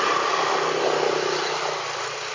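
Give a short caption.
Engine noise of something passing by.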